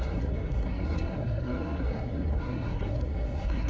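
A bus's engine and road rumble heard from inside the moving bus. A few faint steady tones sound over it, along with occasional light rattles.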